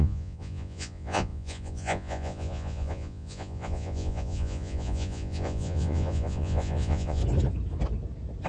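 Hex driver working screws out of a Losi 8ight RC buggy's front end: small scattered clicks and a light metal scraping as the bit turns in the screw heads. A knock right at the start and another near the end.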